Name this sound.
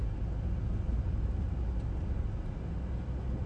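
sneeze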